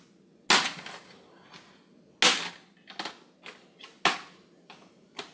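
Plastic screen bezel of a Dell XPS 17 laptop being pried off by hand, popping loose from the lid with sharp snaps: three loud cracks about a second and a half apart, with fainter clicks between them.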